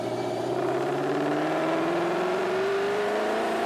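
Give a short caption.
Ford Shelby GT500 Mustang's supercharged V8 making a full-throttle chassis dyno pull.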